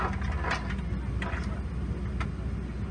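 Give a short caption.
Steady low hum of a parked Boeing 777-200 airliner cabin, its ventilation running.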